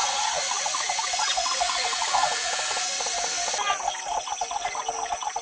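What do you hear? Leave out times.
Small metal lathe running, spinning a threaded aluminium workpiece in its chuck, with a steady whine and a dense gear rattle.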